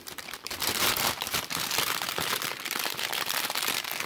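Thin clear plastic bag crinkling as a hand rummages inside it: a dense, continuous run of fine crackles.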